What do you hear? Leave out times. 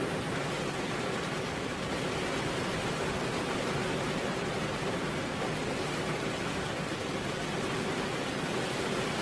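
Rain falling steadily, an even hiss with no separate drops, knocks or thunder standing out.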